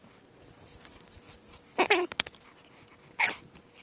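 A Scottish Highland bull blowing out hard through its nose twice, a short snort about halfway through and another a second and a half later, with a couple of faint clicks between them.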